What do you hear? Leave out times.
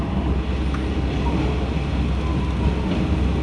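Matsuura Railway MR-600 diesel railcar running along the line, heard from inside the car: a steady low rumble of engine and wheels, with faint short whines sliding in pitch now and then.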